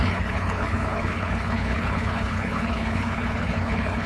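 Steady electric hum and whir of a small motor running without change, typical of an egg incubator's circulation fan.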